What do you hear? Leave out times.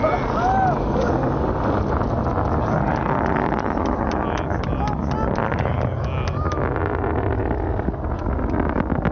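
Delta II rocket's engines and solid boosters in flight: a continuous deep rumble laced with sharp, irregular crackling.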